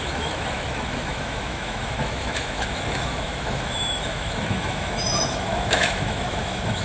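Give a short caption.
Narrow-gauge steam locomotive running slowly in with its coaches.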